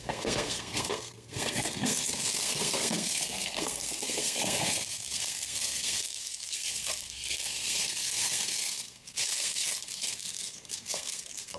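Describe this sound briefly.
Cardboard box and plastic wrapping rustling and crinkling as a fluorescent batten light fitting is unpacked, with scattered small knocks and scrapes.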